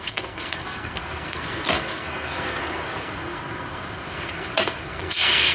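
Stunt scooter landing a trick on concrete: sharp clacks of the deck and wheels hitting the ground at the start and again about two seconds in, with a faint rolling sound in between and a couple of smaller knocks near the end.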